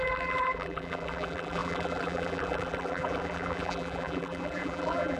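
Race starting horn sounds once, a steady tone lasting under a second that cuts off sharply. It is followed by a steady wash of crowd noise and splashing as the swimmers dive in and start swimming.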